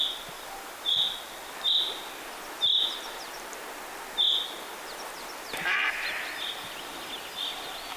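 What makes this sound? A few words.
duck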